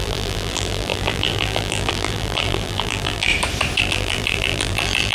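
Rose-ringed parakeet making a series of sharp clicks, a few at first and then about six a second.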